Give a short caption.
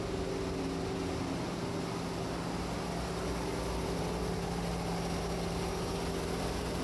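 2015 Dodge Dart's 2.4L MultiAir four-cylinder engine idling steadily.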